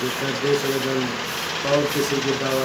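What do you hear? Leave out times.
A man talking in a low, steady voice, quieter and less distinct than the speech around it.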